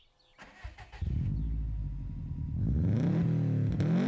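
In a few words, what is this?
car exhaust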